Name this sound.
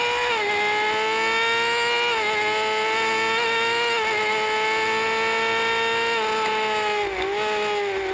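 motorcycle engine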